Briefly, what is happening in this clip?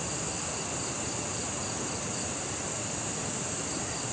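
Dense chorus of night insects, crickets among them.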